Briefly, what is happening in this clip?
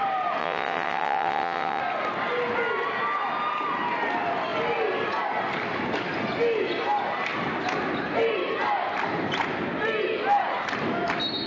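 Indoor college basketball game: a crowd calling and cheering over players' shouts.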